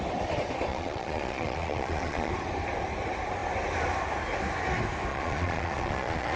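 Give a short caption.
Intermodal container freight train passing at speed: the wagons' wheels knock over the rails with a constant rumble and rattle.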